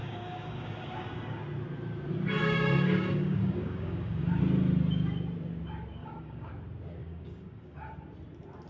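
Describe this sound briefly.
Street traffic.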